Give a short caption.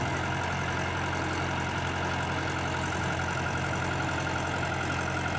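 Heavy diesel tractor engine running steadily.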